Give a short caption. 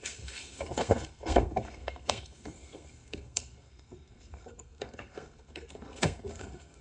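Scattered light clicks and knocks of hands handling parts on a stripped-down motorcycle.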